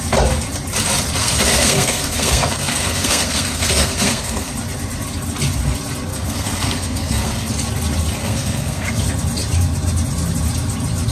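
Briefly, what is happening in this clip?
Kitchen tap running steadily into a stainless-steel sink, with plastic bags and packaging rustling.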